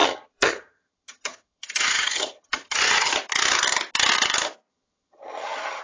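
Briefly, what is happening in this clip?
Small magnetic balls clicking and clattering as they snap together, in sharp single clicks and short rattling runs with silent gaps between.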